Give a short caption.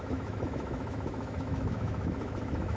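Veteran car's engine running, heard on board over road noise.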